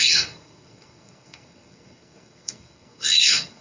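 A bird squawking twice: two short, sharp, high-pitched calls about three seconds apart, the second louder.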